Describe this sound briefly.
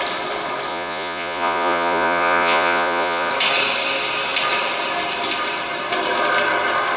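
Experimental ambient sound piece made with popping candy, a knife, a drinking straw and modified kitchen utensils: a dense crackling texture full of tiny clicks, with a hissing wash that swells and fades several times.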